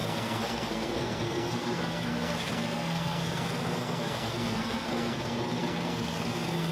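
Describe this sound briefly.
Lawn mower engine running steadily.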